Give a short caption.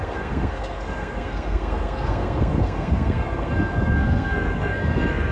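Distant TasRail DQ-class diesel-electric locomotive approaching with its train.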